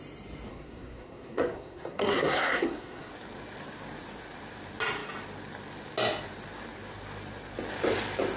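Silicone spatula stirring tomato masala in an aluminium pot, scraping in quick repeated strokes over the last few seconds, while the tomatoes fry softly in oil. A few separate short metal clatters come before the stirring.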